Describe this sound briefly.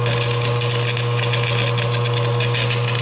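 Stick welding arc from a Vulcan Commander 225 transformer welder running 7018 rod.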